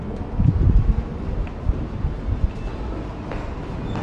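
Steady low rumble with a cluster of muffled low thumps about a second in and a few more around two seconds.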